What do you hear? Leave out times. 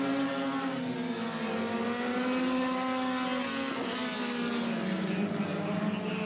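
Several Super 4 four-cylinder dirt-track race cars running laps together. Their engine notes fall and rise again as they slow into and power out of the turns.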